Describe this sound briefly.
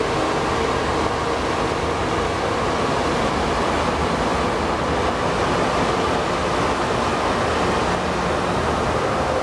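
Alstom NS-93 rubber-tyred metro train running through a tunnel, heard from inside the car: a steady rumble of running noise with a motor tone that slowly drifts upward in pitch.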